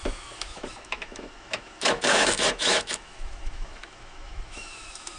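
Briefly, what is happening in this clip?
Milwaukee cordless impact wrench hammering in about seven short bursts.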